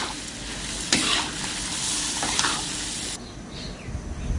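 Lamb and vegetables sizzling in a wok as a metal utensil stirs them, with a few sharp clicks of metal against the pan. The sizzle cuts off suddenly about three and a half seconds in.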